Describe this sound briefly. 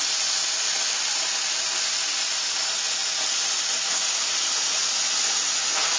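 Wire-feed welder arc running in a steady hiss as steel sheet is welded.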